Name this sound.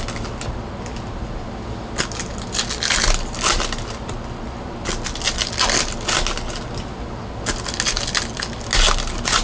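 card pack wrapper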